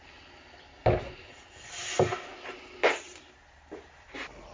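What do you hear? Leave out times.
Sharp knocks and clicks of tools and wood being handled on a wooden tabletop.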